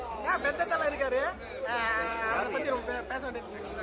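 Several men talking and chattering together.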